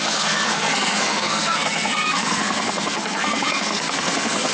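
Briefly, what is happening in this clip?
Two-bladed utility helicopter running close by, rotor turning: a steady high turbine whine over rotor wash noise, with a rapid rhythmic blade beat. The sound jumps in level a few times where the shots change.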